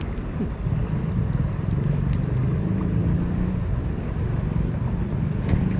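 Wind rumbling on the camera microphone over a flowing river, with a low steady whirr from about half a second in as the Daiwa Revros spinning reel is cranked to retrieve the lure.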